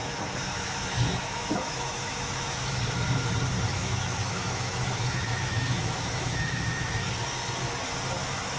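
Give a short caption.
Large vertical band saw running steadily while its blade cuts through a log, a constant high hiss over a low motor hum, with a few brief knocks.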